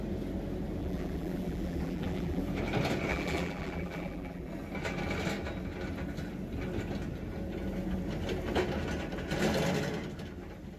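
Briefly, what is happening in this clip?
Heavy construction machinery running steadily at a constant engine note, with repeated sharp metallic clanks and knocks throughout.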